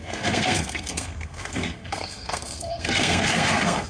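Plastic wheels of a Cozy Coupe ride-on toy car and small footsteps crunching on gravel as the car is pushed and turned, irregular, loudest near the end.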